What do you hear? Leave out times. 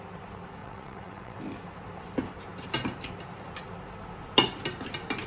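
Steel spoon clinking and scraping against a stainless-steel bowl and plate while chicken fry is served, in scattered clusters of short clicks over a steady low hum.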